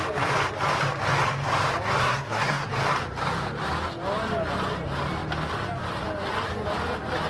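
Metal ice-cream pot spun back and forth by hand in a bed of crushed ice, grinding and scraping against the ice in a steady rhythm of about three strokes a second: the churning that freezes sheer yakh, Afghan hand-made ice cream.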